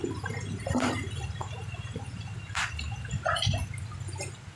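Water dripping: a few sharp drip-like clicks, the loudest about a second in and another near three seconds, over a faint steady background.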